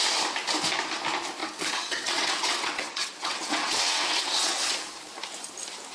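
Packing tape and brown paper being torn off a cardboard parcel box: a run of crackling rips and scrapes, with the loudest rip about three and a half seconds in.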